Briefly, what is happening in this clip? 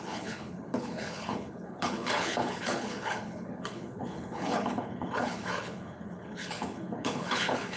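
Metal spatula scraping and stirring thick curry gravy in a frying pan, in repeated strokes over a steady low hum.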